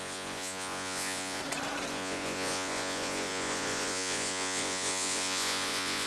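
Truck-mounted borewell drilling rig's engine running steadily, with a steady hum that joins about a second in.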